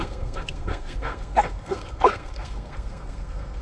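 A small dog giving a few short cries around the middle, the loudest two close together, the last one sliding down in pitch.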